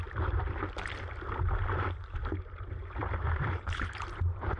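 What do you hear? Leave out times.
Seawater churning and splashing over a camera on the nose of a longboard as the surfer paddles through broken waves: a constant rush of water with a heavy low rumble, broken by frequent splashes.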